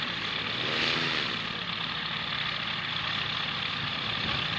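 Ultralight aircraft's pusher engine and propeller idling on the ground, a steady rumble that swells briefly about a second in.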